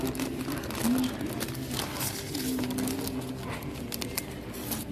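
Indistinct voices in the background, with light rustling and scattered clicks.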